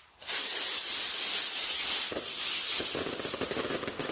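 A bundle of firework rockets going off together, first with a loud rushing hiss as they launch, then, from about two and a half seconds in, a dense, rapid crackle of small bursts.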